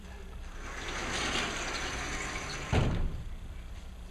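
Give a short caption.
Vertical sliding chalkboard being pushed up in its frame with a long wooden pole: a few light clicks.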